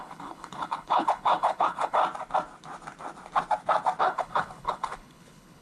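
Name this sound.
scratch stylus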